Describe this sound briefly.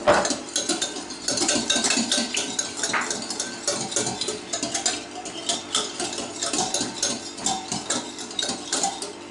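Metal wire whisk beating a thin egg-and-milk mixture in a glass bowl: fast, uneven clicking and scraping of the wires against the glass.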